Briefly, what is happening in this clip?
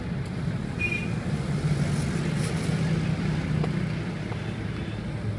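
Steady low engine rumble of street traffic, with a few faint brief clicks.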